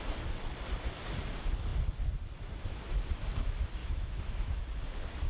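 Wind buffeting the microphone in a heavy low rumble over the steady rush and splash of sea water streaming past the side of a moving boat.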